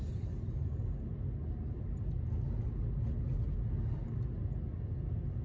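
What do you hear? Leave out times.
Steady low rumble of a car's engine and tyres on the road, heard from inside the cabin while the car drives along.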